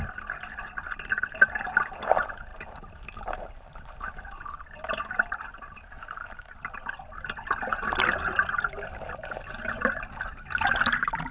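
Stream current heard underwater through a GoPro's waterproof housing: a steady muffled, crackly rush of water with gurgles and small ticks. Near the end a louder splashy burst comes as the camera breaks the surface.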